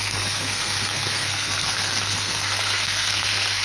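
Potato-wrapped pike-perch fillets sizzling in hot oil and butter in a frying pan: a steady hiss with small crackles.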